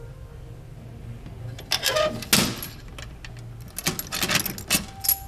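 A bunch of keys jangling around a metal mailbox door, with a sharp metallic clack about two seconds in as the door is shut. Then more jangling and clicking as a key is worked in the door's small lock.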